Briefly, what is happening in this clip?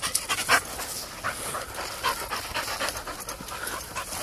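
A dog panting, with grass rustling steadily.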